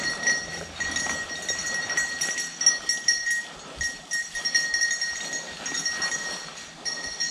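Footsteps walking through grass and leaf litter on a woodland trail, an uneven crunching stride, with a steady high-pitched ringing tone behind it.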